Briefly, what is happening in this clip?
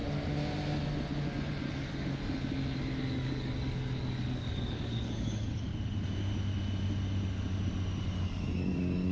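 Triumph Daytona 675 three-cylinder sport-bike engine running hard. Its pitch climbs in three long rises and drops back between them as it accelerates and shifts.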